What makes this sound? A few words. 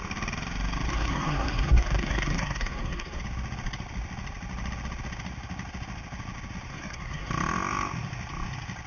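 dirt bike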